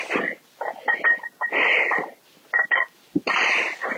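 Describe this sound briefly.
A person breathing hard through the mouth during dumbbell chest presses.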